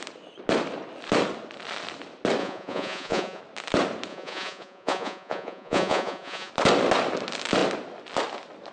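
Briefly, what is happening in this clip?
Fireworks display.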